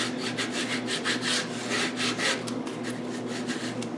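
Bone folder rubbed quickly back and forth over patterned paper glued onto cardstock, a run of short scratchy rubbing strokes, pressing the freshly glued paper down flat.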